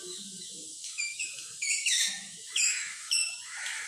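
Chalk squeaking on a blackboard while writing: about six short, high-pitched squeals over two and a half seconds, each bending upward.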